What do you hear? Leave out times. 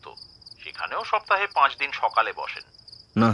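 Crickets trilling steadily under a voice speaking in two stretches.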